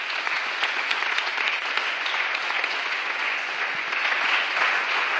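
Audience applauding, starting abruptly and keeping up steadily.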